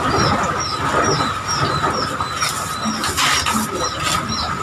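A small bird chirping over and over, short high chirps about twice a second, against a faint steady hum. A single sharp knock sounds about three and a half seconds in.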